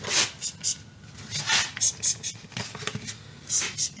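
Trigger spray bottle squirting soapy water into freshly honed engine cylinder bores: repeated short hissing squirts, often three or four in quick succession.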